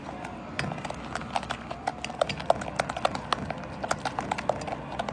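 Spatula beating egg into creamed butter and sugar in a glass mixing bowl: quick, uneven clicking knocks of the utensil against the glass, several a second, starting about a second in.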